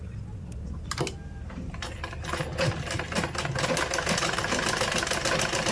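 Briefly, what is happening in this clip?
Black domestic sewing machine stitching.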